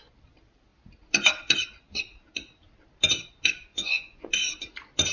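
Metal fork scraping and clinking on a plate while scooping up food, in a quick run of short strokes that starts about half a second in.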